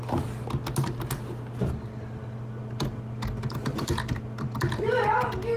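Irregular light taps and clicks of fingers handling the phone, then a child's voice for about a second and a half near the end.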